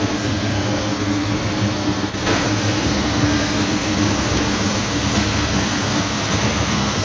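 Bizzozero Mica TC 1600 slitter-scorer running: a loud, steady machine noise with a low hum under it. The noise dips briefly and changes slightly about two seconds in.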